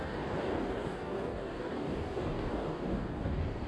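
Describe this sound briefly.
Sea waves breaking and washing over the rocks just below, with wind buffeting the microphone.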